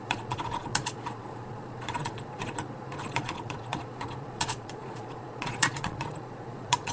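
Typing on a computer keyboard: irregular runs of keystrokes broken by short pauses, over a faint steady low hum.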